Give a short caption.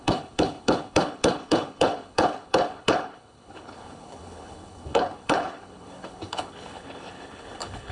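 Hammer nailing into a timber cabinet frame.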